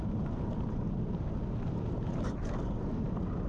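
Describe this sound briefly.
Wind buffeting the microphone and a Calibre Bossnut mountain bike's tyres rolling fast over a packed dirt and gravel trail: a loud, steady rumble.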